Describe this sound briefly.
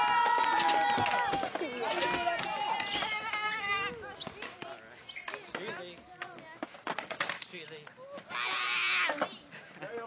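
Skateboard tricks on wooden skatepark ramps.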